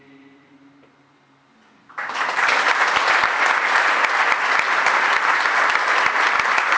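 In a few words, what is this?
applause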